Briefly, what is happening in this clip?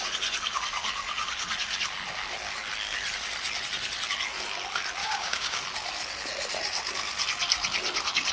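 Colgate vibrating electric toothbrush buzzing against the teeth during brushing, its sound rising and falling with the brushing strokes.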